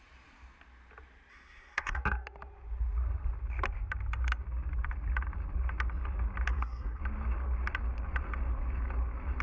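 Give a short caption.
Wind rumble on a GoPro's microphone while riding a mountain bike, with the bike's rattles and sharp knocks over rough ground.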